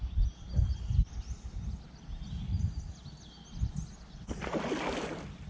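Outdoor wind buffeting the microphone in uneven gusts, with small birds chirping in the background. About four and a half seconds in there is a brief burst of rushing noise.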